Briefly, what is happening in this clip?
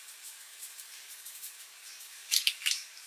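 Short crackly rustling and squishing from hands working a thick treatment cream through coily hair. It comes in brief bursts.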